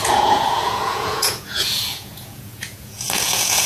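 A faint breathy exhale of vape vapour after a draw on a mechanical mod and dripper. This is followed by a few soft clicks and brief handling noise.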